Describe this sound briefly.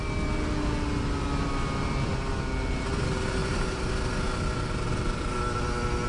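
Kawasaki Ninja RR 150's single-cylinder two-stroke engine, with an oversize-bore block on the stock carburettor, under hard acceleration.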